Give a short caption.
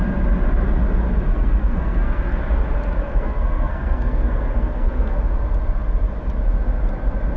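Airbus A320-family airliner's twin jet engines at takeoff thrust, a steady low rumble that slowly fades as the jet rolls away down the runway and climbs out.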